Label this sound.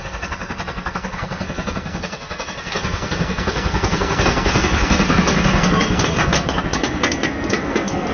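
steam train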